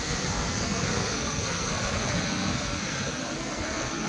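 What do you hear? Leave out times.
Muddy floodwater from an overflowing reservoir rushing and churning over its spillway, a steady, unbroken rushing noise.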